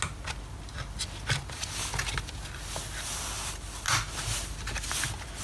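Light plastic clicks and handling noise as the heater resistor is clipped back into a BMW heater blower motor housing, with one sharp snap a little over three and a half seconds in.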